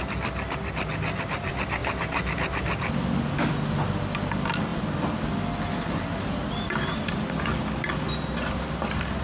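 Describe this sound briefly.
Spatula scraping and stirring dry whole spices in a pan as they are dry-roasted, with scattered clicks.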